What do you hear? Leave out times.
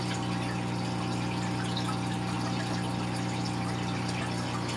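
Aquarium pump running with a steady low hum over the hiss and trickle of moving, bubbling tank water.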